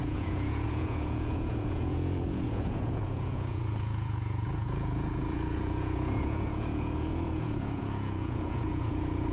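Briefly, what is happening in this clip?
Royal Enfield Himalayan's 411 cc single-cylinder engine running under way, its pitch rising and falling gently as the throttle changes.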